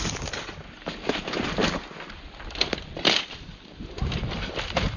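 Footsteps crunching through snow and dry brush, with twigs and stems snapping and scraping past, while wind buffets the microphone in low rumbles.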